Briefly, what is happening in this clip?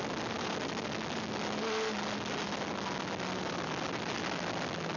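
Yamaha R1 sport bike at track speed: heavy wind rush on the bike-mounted microphone.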